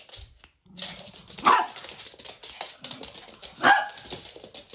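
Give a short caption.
Small dogs playing.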